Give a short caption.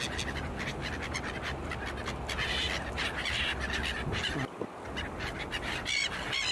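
A flock of gulls calling, many short, overlapping squawks coming thick and fast, over a steady low background noise.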